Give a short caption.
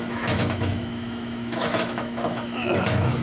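Handling noise: about half a dozen irregular knocks and clicks as a handheld camera is moved and fumbled, over a steady low hum.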